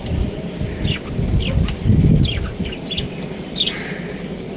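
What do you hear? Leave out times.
Budgerigars chirping in short, scattered calls, over low thumps and rustling.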